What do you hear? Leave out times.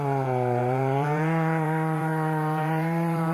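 Two-stroke chainsaw running at full throttle while cutting tree limbs, its pitch sagging under load during the cuts.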